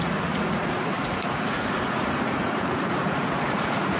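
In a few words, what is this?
insects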